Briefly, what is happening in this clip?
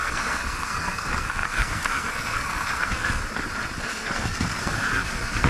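Mountain bike rolling down a dirt trail: a steady rush of wind and tyre noise with scattered knocks and rattles from the bumps.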